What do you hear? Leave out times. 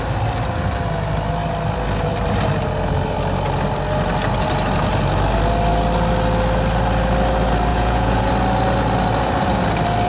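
Kubota M8540 tractor's four-cylinder diesel engine running steadily under load while driving a rear-mounted rotary tiller through sandy soil.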